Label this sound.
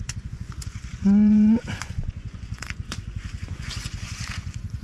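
motorcycle engine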